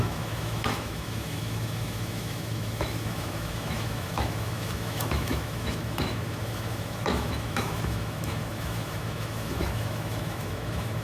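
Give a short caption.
Wooden spatula stirring and tossing noodles in a hot wok, with a steady frying sizzle and low hum and irregular sharp knocks of the spatula against the pan.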